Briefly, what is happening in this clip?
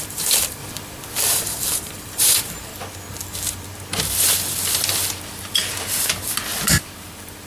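Seam sealer being squeezed from a cartridge gun into a car floor-pan seam.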